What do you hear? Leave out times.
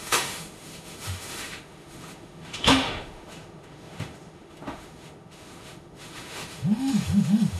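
Kitchen clatter: scattered knocks and clicks of utensils and dishes being handled and set down, with a few short hissing stretches, heard from across the room.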